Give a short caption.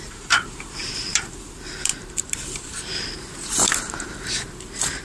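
Handling noise in the dark: scattered small clicks and short rustles at irregular intervals.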